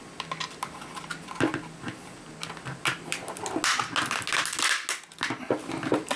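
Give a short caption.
Plastic case of a laptop battery pack being pried open along its seam with a screwdriver: irregular cracks, snaps and scraping clicks, coming in clusters with short pauses between.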